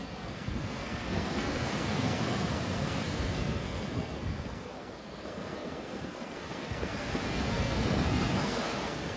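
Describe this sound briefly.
Big sea waves surging and breaking on a beach, with wind buffeting the microphone.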